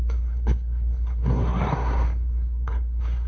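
Embroidery thread being pulled through fabric by hand: two long swishing pulls, one at the start and another about one and a half seconds in, with a few faint ticks, over a steady low hum.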